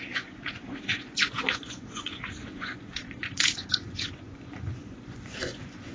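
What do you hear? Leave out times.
Close-miked eating: crisp bites and crunchy chewing of raw bitter gourd and a crunchy fried topping over rice.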